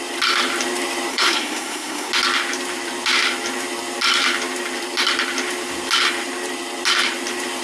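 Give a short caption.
LEGO electric motor and gear train of a Great Ball Contraption module running with a steady hum.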